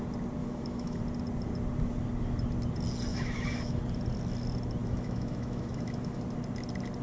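Steady low hum of a boat motor running, with faint ticking and a brief hiss about three seconds in.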